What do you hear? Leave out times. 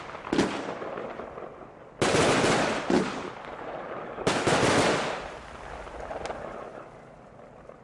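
A 284-shot, 25 mm consumer firework cake firing its last shots.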